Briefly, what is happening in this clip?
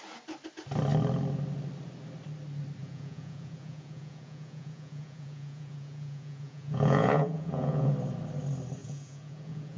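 2008 Toyota Tacoma's 2.7-litre four-cylinder engine, heard at the tailpipe through an Aero Turbine 2525 muffler.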